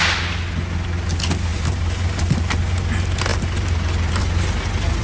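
A steady low hum or rumble, with scattered faint clicks and one sharp knock about two and a half seconds in.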